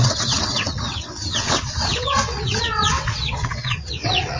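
Chickens calling in the coop: a steady run of short, high, falling chirps, about three a second, with a lower warbling call about two and a half seconds in. A brief rustle at the very start as a hand is drawn out of the nest box.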